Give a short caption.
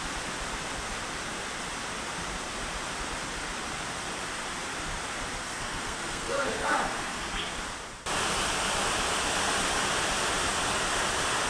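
Steady, loud rushing of water inside a cave, an unbroken roar with no rhythm.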